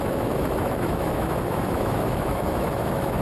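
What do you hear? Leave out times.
Wind rushing over the onboard camera of a Multiplex EasyStar RC plane in flight.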